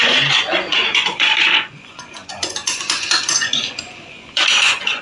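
Metal spoon clinking and scraping against drinking glasses as sweetened drinks are stirred and handled, in three clattery bouts.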